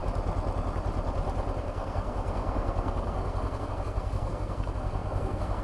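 Motorcycle engine running steadily at low speed, with the tyres rolling over a dirt track.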